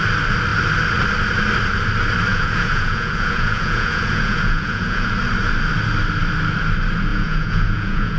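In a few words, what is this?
truck exhaust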